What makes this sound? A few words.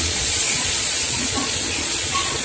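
hiss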